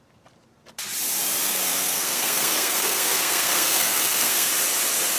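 Pressure washer jet spraying water over a car's rear hatch and glass, a steady loud hiss that starts suddenly about half a second in; the car is being water-tested to find a leak into the cabin.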